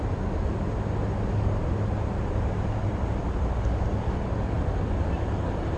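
Steady low rumble of outdoor background noise with no distinct event in it.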